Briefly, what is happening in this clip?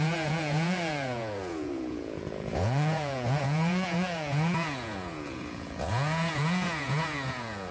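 STIHL 382 two-stroke chainsaw revved up and let back down again and again while cutting up felled palm fronds, with a couple of longer stretches of steadier, lower running.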